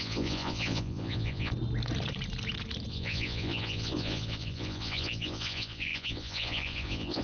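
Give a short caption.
A group of ducklings peeping continually with many short, high calls, while dabbling with their bills in a shallow basin of water, with faint splashing and slurping.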